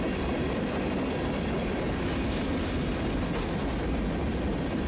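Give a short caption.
Covered hopper cars of a sand train rolling past: a steady, unbroken rumble and clatter of steel wheels on the rails.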